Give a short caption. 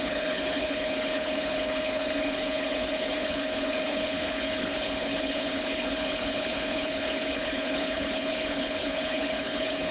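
A steady machine hum: one clear, constant whining tone over lower hum and hiss, unbroken throughout.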